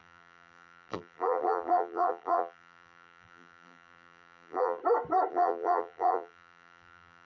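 A dog barking off in the neighbourhood in two quick runs of about five or six barks each, a few seconds apart.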